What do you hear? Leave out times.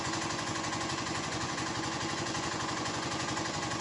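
Platinum 7.5 hp single-cylinder diesel engine running steadily at a constant speed.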